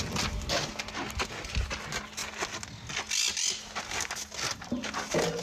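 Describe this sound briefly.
White rhinoceroses feeding and moving on dry straw and sandy ground: irregular crackling, rustling and scraping.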